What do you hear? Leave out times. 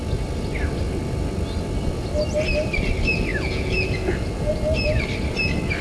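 Wild birds calling.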